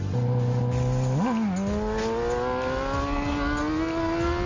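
Motorcycle engine pulling away from a stop. It rises in revs early on, blips up quickly about one and a half seconds in, then climbs steadily in pitch as the bike accelerates in gear. It is heard through a helmet-mounted microphone.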